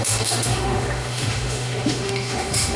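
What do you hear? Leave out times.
Cutlery clinking and scraping on plates during a meal, many short irregular clicks, over a low steady hum.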